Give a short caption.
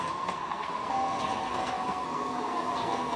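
Düwag light-rail tram passing close on curved track, with steady running noise and a high whine held throughout.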